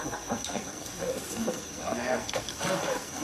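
Background chatter of several people talking over one another at a dinner table, with a few sharp clicks of dishes or utensils. A faint steady high-pitched whine sits underneath.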